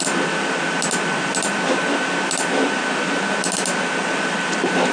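Computer mouse clicking: about half a dozen sharp clicks spread through, most in quick pairs like double-clicks, over a faint steady whine.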